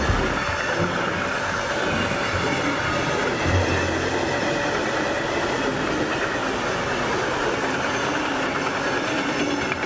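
Freight wagons rolling past at speed, a steady loud rush of steel wheels on the rails.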